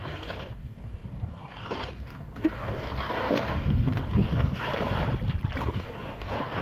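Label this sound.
water splashing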